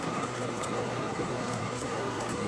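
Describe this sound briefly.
Steady whir of a small electric motor, fan-like.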